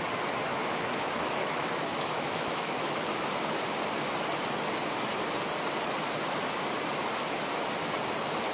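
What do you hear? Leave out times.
Rain falling steadily on trees, shrubs and lawn, an even hiss.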